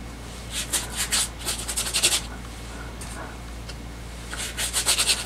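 A faint one-inch watercolor brush scrubbing paint onto wet paper in two bursts of quick, short strokes: one about half a second in and one near the end.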